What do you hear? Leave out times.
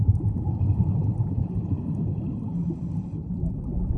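Underwater sound of scuba divers breathing from their regulators.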